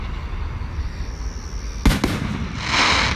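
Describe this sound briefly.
Fireworks bursting.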